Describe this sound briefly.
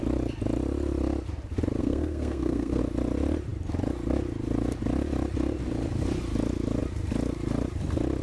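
Dirt bike engine pulling under throttle up a rocky trail.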